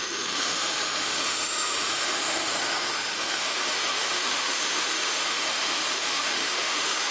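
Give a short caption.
Small AMT gas turbine jet engine running: a loud, steady jet rush with a high-pitched turbine whine.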